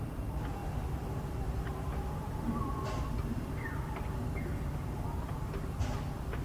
lemmer, vuurtorenweg: parkplatz - the city, the country & me: parking area vis-à-vis of a concrete factory
drone and mechanical noise of a concrete factory, wind blows through sailboat masts and riggings
the city, the country & me: june 21, 2011
Lemmer, The Netherlands